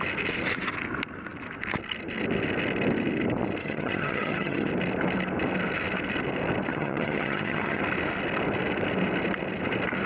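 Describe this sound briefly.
Bicycle rolling along a gravel path: a steady noise of tyres on gravel and the bike rattling, broken by a few sharp clicks or knocks.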